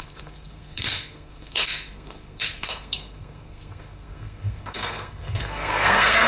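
Sharp plastic clicks and snaps as vents are prised off a crash helmet's shell with a scalpel blade and put down on the bench. About five and a half seconds in, a heat gun starts up, its blower rising to a steady rush with a low hum.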